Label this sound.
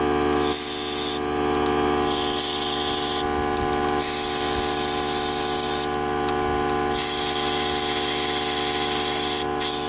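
air blow gun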